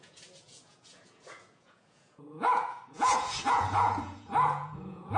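A miniature pinscher barking sharply and repeatedly, a bark about every half to three-quarter second, starting about halfway in after some faint clicking. Alarm barking at the household's grandfather, whom the owner thinks the dog treats as an outsider.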